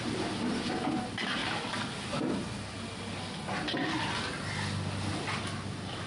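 Large perforated metal ladle knocking and scraping against an iron kadai as small kaja pastries are stirred in sugar syrup, with a handful of irregular metallic knocks.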